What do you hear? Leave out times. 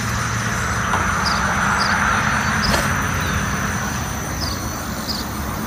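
Honey bees buzzing around an opened hive, a low hum over a steady high-pitched insect trill and short chirps.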